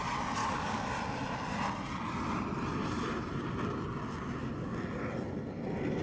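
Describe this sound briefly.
Aermacchi MB-339 jet trainers of the Frecce Tricolori flying a display, their Rolls-Royce Viper turbojets making a loud, continuous roar. The roar swells and sweeps slowly up and down in pitch as the jets manoeuvre past.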